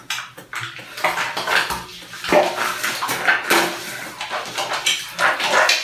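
Hands scrubbing soap-lathered skin in a tiled shower, making irregular short wet rubbing and smacking sounds.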